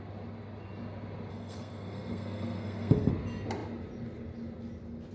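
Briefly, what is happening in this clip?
Pillar drill press boring into a wooden beam.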